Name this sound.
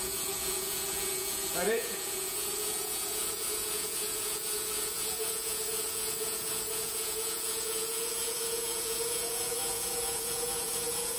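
ducted fan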